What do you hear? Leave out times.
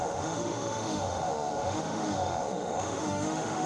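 Chainsaw running and cutting into an areca palm stump and its roots, its engine pitch rising and falling again and again as it bogs in the wood and revs back up.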